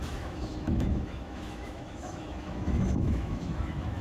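Bowling alley din: a steady low rumble of balls rolling on the wooden lanes, with two heavier thuds, the louder one about three seconds in.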